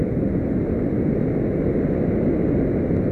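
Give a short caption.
Steady rush of airflow over the onboard camera's microphone of a Solius radio-controlled glider in flight, with no motor tone standing out.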